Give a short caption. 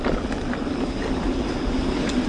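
Mountain bike riding down a dirt trail.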